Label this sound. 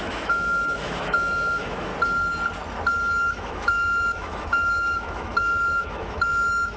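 reverse alarm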